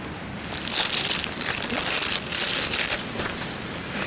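Clear plastic bag crinkling and rustling as it is handled and tucked into a soft filter-holder pouch. The rustles come in irregular runs from about a second in until about three seconds in.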